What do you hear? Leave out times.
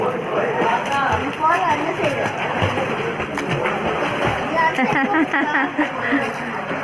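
Water splashing from a child swimming front crawl in a pool, with people's voices and calls heard throughout.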